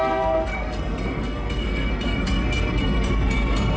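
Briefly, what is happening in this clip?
EMD GP9R locomotive's air horn heard from inside the cab, sounding the grade-crossing signal.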